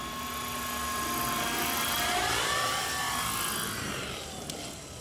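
Gaui Hurricane 425 radio-controlled helicopter coming in on an autorotation landing: its rotor blades whoosh, swelling to a peak about halfway through as it flares, then fading as it settles. A whining tone slides down and back up under the whoosh, and there is a small tick near the end.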